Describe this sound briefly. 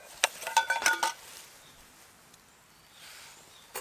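Metal and glass coffee gear being unpacked and set down on an aluminium slatted table: a collapsible brass coffee dripper, an enamel mug, a hand coffee mill and a glass jar of beans. It comes as clusters of clinking and rattling, some with a short metallic ring, separated by brief pauses.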